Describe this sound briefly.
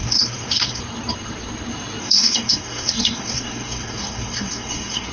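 Scattered light metallic clicks and taps of a GY6 50cc scooter engine's cam chain, camshaft sprocket and rocker parts being handled by hand while the chain is re-seated on the sprocket, which sat about a tooth off top dead center.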